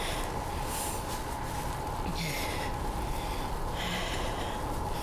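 Cyclist breathing hard while pedalling, four loud breaths a second or more apart, over a steady rush of wind and road noise on the microphone.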